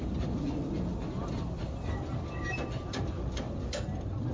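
John Fowler 0-4-2 tank steam locomotive running on narrow-gauge track, heard from the footplate: a steady low rumble of the moving engine and wheels, with a few sharp clicks near the end.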